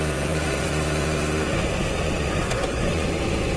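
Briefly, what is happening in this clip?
Kawasaki Z900RS inline-four engine through its stock exhaust, heard from on board while riding. The engine note climbs slowly in each gear and drops back at each of several gear changes.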